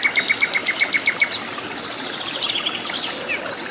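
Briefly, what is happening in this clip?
Common nightingale singing.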